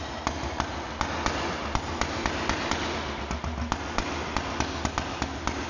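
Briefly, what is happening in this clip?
Early Moto Guzzi 500 horizontal single-cylinder engine running at a slow idle, each firing a separate sharp pop.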